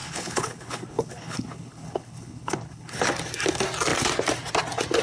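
Paperboard carton of a packaged soup bowl being pried and torn open by hand: scattered crackles and sharp clicks of the cardboard, busier and louder from about three seconds in.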